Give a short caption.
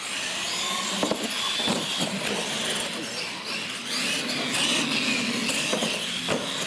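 RC monster trucks' electric motors and gearboxes whining at full throttle as a drag race starts suddenly, with a few sharp knocks along the way.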